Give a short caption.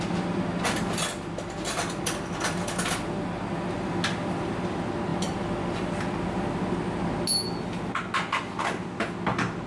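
Kitchen background.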